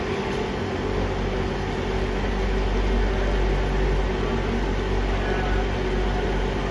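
Steady hum and whir of a running induction cooktop, its coil and cooling fan giving an even drone with a few fixed tones.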